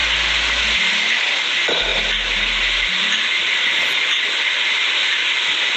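Loud, steady hiss of background noise on a low-quality phone-recorded voice message, between stretches of speech. A low hum comes and goes twice in the first half.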